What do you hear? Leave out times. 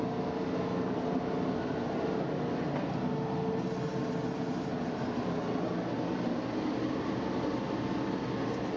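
A 1971 Mattison 20" x 72" hydraulic reciprocating surface grinder with a 50-horsepower spindle, running under power: a steady mechanical hum with a steady pitched tone through it.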